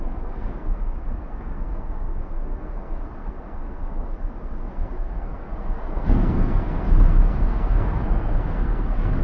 Hafenviertel, Linz, Österreich - unter der autobahnbrücke
unter der autobahnbrücke, linz
Linz, Austria, January 2015